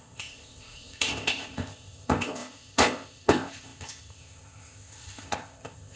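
A metal spoon scooping cooked pasta and scraping and knocking against the pot. A scraping run comes first, then three sharp knocks about half a second apart, and a lighter knock near the end.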